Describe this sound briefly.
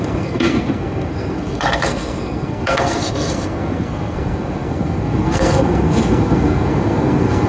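Parts of a Black & Decker juice extractor being handled: scattered knocks and clicks of plastic and metal pieces set down and fitted together, over a steady background hum.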